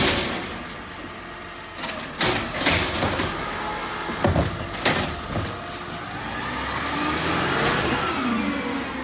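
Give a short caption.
Automated side-loader garbage truck at work: the engine runs and revs up and down while the hydraulic arm lifts and empties carts, with repeated bangs and knocks and the hiss of air brakes.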